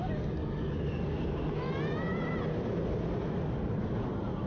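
Big Thunder Mountain mine-train roller coaster running, a steady loud rumble throughout. Over it a rider cries out twice: once near the start in a call that drops sharply in pitch, and again about one and a half seconds in with a rising cry.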